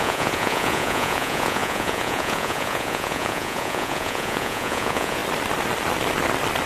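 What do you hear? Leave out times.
Heavy rain falling steadily: a dense, even hiss of rain with no letup.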